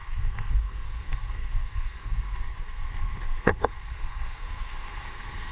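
Uneven low rumble of wind buffeting and handling noise on a hand-held camera's microphone, with two sharp knocks a little before three and a half seconds in.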